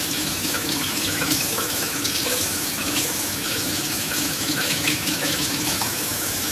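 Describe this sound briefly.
Kitchen faucet running into the sink as cold water is drawn into a measuring cup.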